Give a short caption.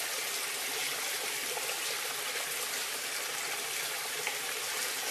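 A forest stream running steadily, a continuous rush of water.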